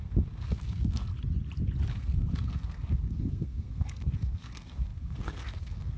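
Bare feet wading and churning through a shallow muddy puddle, water sloshing and splashing in uneven strokes, over a steady low rumble of wind on the microphone.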